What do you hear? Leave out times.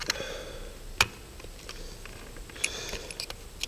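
Small metal clicks, taps and scrapes of a pocketknife blade working at a nail jammed in the nose of a Bostitch coil roofing nailer, whose driver ram is stuck down.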